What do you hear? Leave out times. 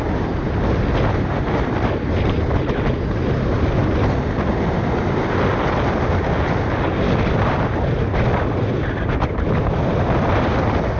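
Steady rush of wind buffeting the microphone of a camera at the window of a moving car, over the car's running noise.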